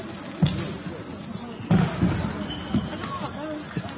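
Table tennis ball clicking off bats and the table during a practice rally, a few sharp hits, with voices chattering in the background of a large hall.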